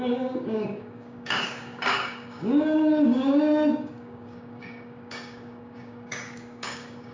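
A woman humming 'mmm' through closed lips with pleasure while eating, in two stretches, with a few sharp clinks of a fork against a plate between and after them.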